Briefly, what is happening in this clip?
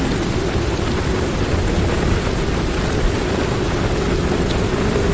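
Heavy rain drumming steadily on a car's roof and windows, heard from inside the car, with a faint steady hum underneath.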